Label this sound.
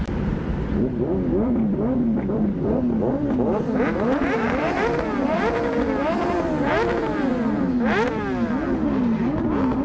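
motorcycle engine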